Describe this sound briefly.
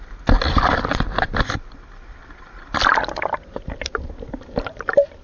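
River water splashing and gurgling against a waterproof camera held at and under the surface, in four separate bursts with near quiet between them, the last two the loudest.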